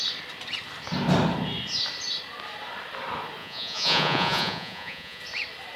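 Goslings peeping faintly while an adult goose hisses twice, once about half a second in and again about three and a half seconds in. The hissing is the goose's angry warning at being approached near its brood.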